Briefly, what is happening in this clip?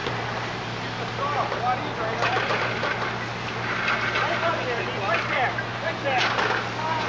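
Indistinct, distant voices of people calling out over a steady low hum, with a few sharp knocks.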